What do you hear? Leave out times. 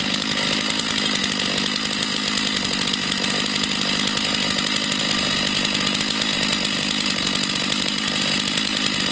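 Two-stroke chainsaw running at high revs while cutting wood, its pitch dipping again and again as the chain bites.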